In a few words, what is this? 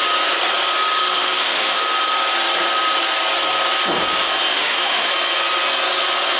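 robot vacuum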